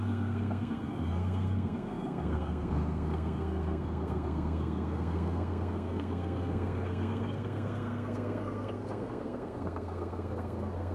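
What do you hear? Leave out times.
Komatsu D58E crawler dozer's diesel engine running under load.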